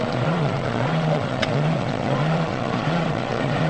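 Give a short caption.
Motorboat engines running on the river.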